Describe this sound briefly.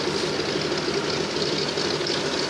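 A Zero fighter's Pratt & Whitney radial engine running steadily at idle on the ground.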